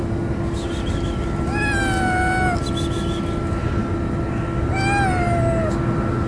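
Hungry stray kitten meowing twice, high-pitched calls about a second long that rise and then slide down, over a steady low hum.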